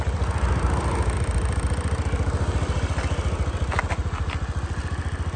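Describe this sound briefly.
2007 Honda Zoomer scooter's water-cooled four-stroke single-cylinder engine idling steadily. The engine is in good running order.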